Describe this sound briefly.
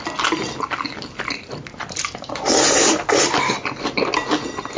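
Close-miked eating of spicy buckwheat noodles.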